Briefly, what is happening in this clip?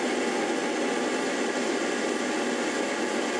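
A lathe's motor-driven cutting setup running steadily while a slow finishing pass cuts across a wooden disc. The pitch and level stay unchanged throughout.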